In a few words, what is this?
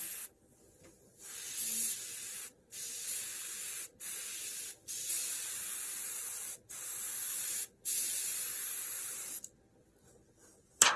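airbrush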